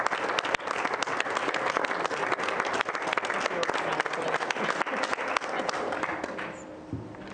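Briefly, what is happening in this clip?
A roomful of people applauding steadily.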